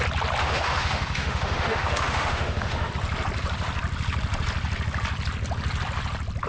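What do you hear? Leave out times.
Shallow muddy water sloshing and splashing as a person wades and gropes through it by hand, over a steady low drone.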